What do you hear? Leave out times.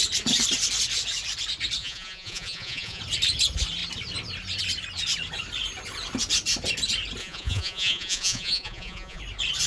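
A flock of budgerigars chattering and warbling without a break.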